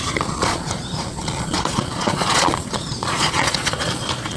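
Cardboard box being handled and opened, with scattered light clicks and rustles of the cardboard and the plastic wrap inside; the sharpest clicks come in the second half.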